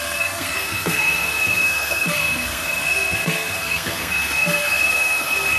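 Grundig VCP 8930 HighForce cordless stick vacuum running with its mini turbo brush on sofa fabric: a steady, high-pitched motor whine over rushing airflow.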